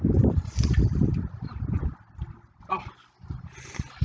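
Wind buffeting a handheld microphone: an irregular low rumble, heaviest in the first two seconds, then fainter and patchier.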